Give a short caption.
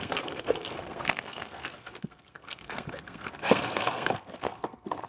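Eating sounds.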